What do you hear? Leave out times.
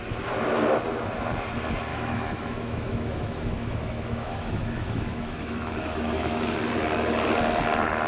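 Passenger hovercraft running at speed over the water: a steady drone from its twin ducted propellers and engines.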